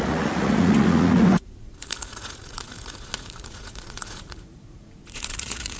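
Steady outdoor hiss that cuts off abruptly about one and a half seconds in, followed by the crackle and crunch of chocolate candies being cut through, their shells cracking in two runs of small sharp cracks with a short pause between.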